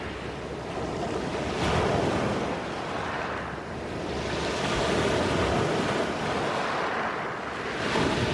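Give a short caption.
Sea waves breaking and washing up a pebble beach.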